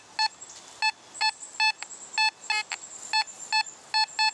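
Fisher F44 metal detector sounding its high target tone as the coil sweeps back and forth over a buried coin: short beeps of one pitch, mostly in quick pairs, about fourteen in all. The high tone and a 62–63 reading mark a dime-range target, which turns out to be a clad dime.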